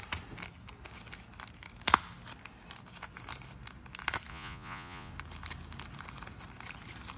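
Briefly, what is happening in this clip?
Thin clear plastic bags crinkling and crackling as hands handle them and work one open.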